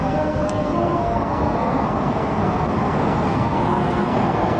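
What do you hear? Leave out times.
An H5 series and E6 series Shinkansen set, coupled together, pulls into the platform with a steady rumble of wheels and running gear that slowly grows.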